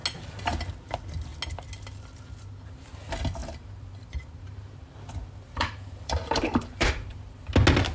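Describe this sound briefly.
Hand blender's motor unit driving its chopper attachment, finely chopping onion in the plastic bowl.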